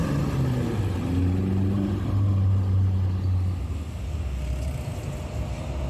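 DAMRI coach bus driving past close by. Its diesel engine makes a deep drone that is loudest a second or two in, then fades into a steady rush of road and tyre noise from passing traffic.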